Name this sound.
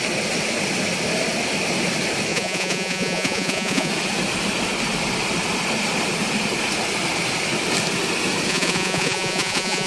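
river rapids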